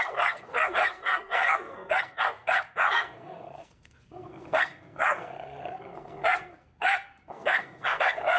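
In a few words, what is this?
dog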